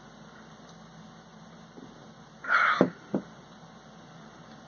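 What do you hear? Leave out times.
Handling sounds in a quiet room after a sip of beer.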